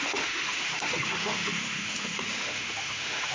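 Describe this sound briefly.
River water running and splashing, with uneven rushes and small knocks.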